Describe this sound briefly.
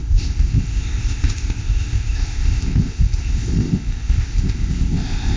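Mountain bike riding down a dirt singletrack: a steady rumble of knobby tyres rolling over dirt and roots, with irregular rattles from the bike and wind buffeting the camera microphone.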